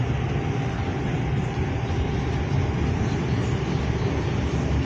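New York City subway car on the 4 line running, a steady low rumble with a faint whine, heard from inside the car.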